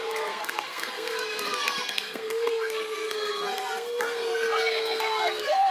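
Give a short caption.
Several spectators' voices overlapping, calling out and shouting encouragement to runners, with some drawn-out shouts.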